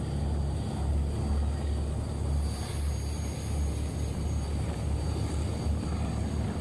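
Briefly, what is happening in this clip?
Unsilenced engines of 1940s–50s motor torpedo boats running at high speed: a loud, steady low drone mixed with wind and rushing water and spray along the hull.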